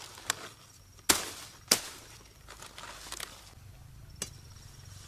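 A large knife chopping through a cabbage's stalk: a light chop about half a second in, then two loud, sharp chops about half a second apart, and a softer knock later.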